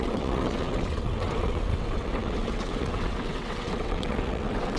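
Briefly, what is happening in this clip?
Mountain bike rolling fast down a dirt trail, with wind rushing over the rider's camera microphone. A steady rush of noise with no clear engine note.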